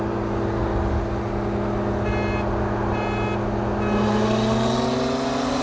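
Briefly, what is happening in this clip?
Car engine accelerating hard at highway speed, heard from inside a following car.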